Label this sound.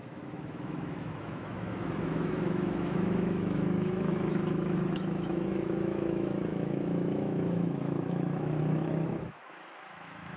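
engine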